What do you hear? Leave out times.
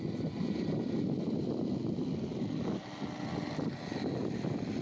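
A radio-control scale Chipmunk's 25cc petrol engine and propeller running in flight.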